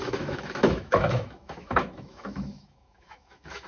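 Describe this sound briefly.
Clear plastic figure packaging being handled.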